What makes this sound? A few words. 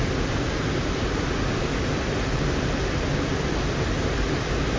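waterfall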